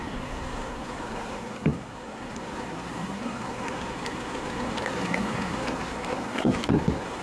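A car idling with a steady low hum, heard from inside the car. A single thud comes about one and a half seconds in, and three sharp knocks follow in quick succession near the end.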